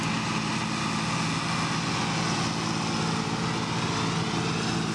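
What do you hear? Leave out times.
Deutz-Fahr M2680 combine harvester at work threshing wheat: a steady engine drone under load mixed with the whirring of its threshing gear.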